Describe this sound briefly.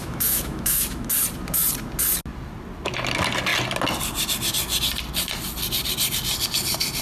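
Small plastic model-car parts clicking and clattering as they are handled and dropped into a plastic tub.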